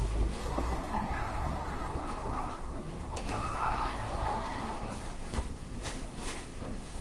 cologne, gürzenich str. drugstore
inside a german drugstore, the beep of the cash scanner, steps and the pneumatic doors
soundmap nrw - social ambiences and topographic field recordings
Deutschland, European Union